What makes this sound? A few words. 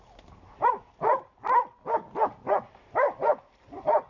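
dog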